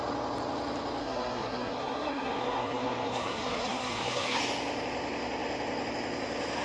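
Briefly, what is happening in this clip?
Fire truck's diesel engine idling steadily.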